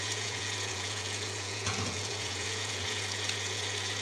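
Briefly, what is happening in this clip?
Chopped potatoes, onions and green chilies frying in oil in a pan, a steady sizzle over a constant low electrical hum from the cooktop.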